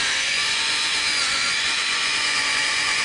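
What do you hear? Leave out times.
Dremel rotary tool with a cut-off wheel running at high speed and cutting through the hard plastic cover of a cabin air filter housing.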